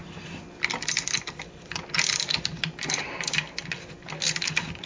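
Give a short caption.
Ratcheting tap handle clicking in repeated short bursts as a tap is turned in, cutting new threads in a stripped spark plug hole of an outboard cylinder head to take a thread-repair insert.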